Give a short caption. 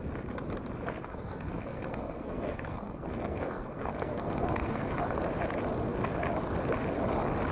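Mountain bike riding fast down a dirt forest trail: wind buffeting the microphone, tyres rolling on the dirt and the bike rattling over bumps.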